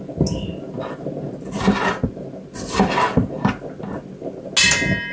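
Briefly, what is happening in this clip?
A wide-bladed kitchen knife chopping tomato on a wooden cutting board.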